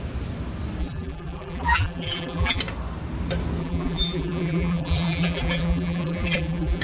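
Scattered sharp clicks and knocks of hard plastic and metal parts handled on a copier while its finisher is being removed, a cluster about two seconds in and another about five to six seconds in, over a steady low hum. A couple of short high chirps are also heard.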